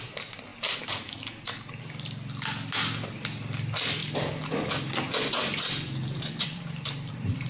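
Close-up eating sounds of blue swimming crab: irregular wet clicks, crunches and smacks of biting and chewing the meat off the shell, over a steady low hum.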